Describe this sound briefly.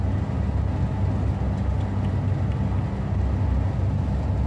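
Steady low rumbling background noise.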